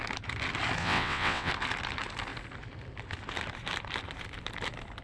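Thin plastic courier mailer crinkling and rustling with many quick crackles as it is cut open with scissors and handled.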